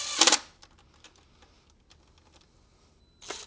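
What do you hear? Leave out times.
Small cordless electric screwdriver whirring in short bursts as it drives the intercooler cover bolts in.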